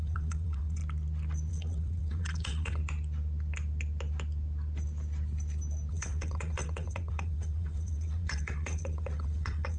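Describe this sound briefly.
Kitten chewing and scuffling on a cloth mat: irregular small clicks and crackles.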